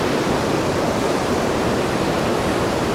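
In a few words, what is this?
ocean waves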